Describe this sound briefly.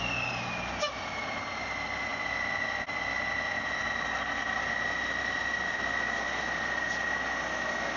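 Dump truck spreading gravel.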